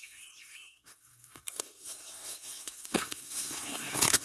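Rustling in grass and handling noise with a few sharp clicks, getting louder near the end. A bird chirps repeatedly in the first second.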